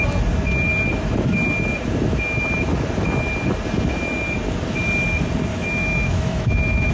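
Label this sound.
backup alarm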